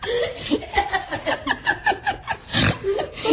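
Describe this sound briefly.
A woman laughing in a run of short breathy bursts.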